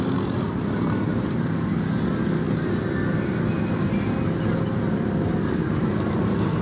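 ATV engine running steadily under load as the four-wheeler ploughs through deep mud and water.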